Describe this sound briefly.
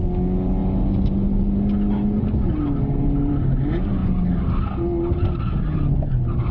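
Honda Civic rally car engine driven hard, heard from inside the cabin.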